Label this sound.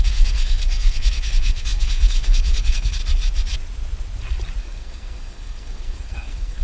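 chain brush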